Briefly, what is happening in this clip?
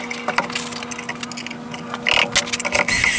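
A cordless drill-driver runs in short bursts, driving screws into a white chipboard cabinet carcass during assembly. Between the runs there are knocks and clatter from the panels being handled on the bench, over a faint steady hum.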